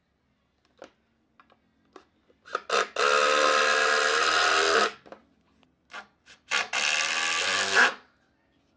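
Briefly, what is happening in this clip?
Makita cordless drill running in about six short bursts as it bores into the edge of wooden boards; the early bursts are lighter, and the three later ones are louder with the motor under load. Small knocks from handling the boards fall in the gaps.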